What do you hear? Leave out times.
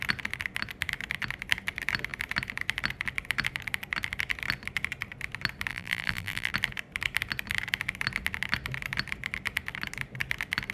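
MKC75 75% aluminium-cased custom mechanical keyboard being typed on continuously in a sound test: a dense stream of keystroke clacks with a few brief pauses.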